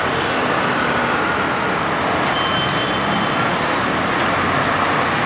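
Steady city street traffic noise from passing cars, motorcycles and auto-rickshaws. Near the end there is a short, loud high-pitched tone.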